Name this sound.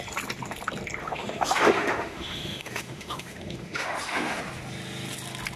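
running water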